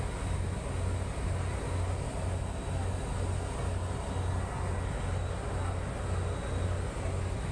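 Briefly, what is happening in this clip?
Passenger boat under way: its engine runs steadily with a low, even pulsing throb, over the constant rush of water and spray along the hull.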